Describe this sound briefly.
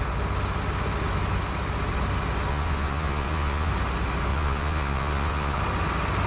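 Farm vehicle's engine running steadily with a deep hum.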